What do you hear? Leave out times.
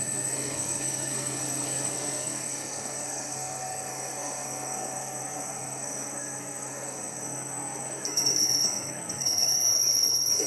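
Warco 280 metal lathe running with a steady hum while a parting tool cuts a relief groove in a steel bar.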